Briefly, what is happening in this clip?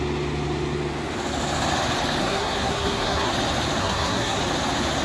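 Matisa C75-2C ballast undercutter at work: heavy machinery running with a steady engine hum.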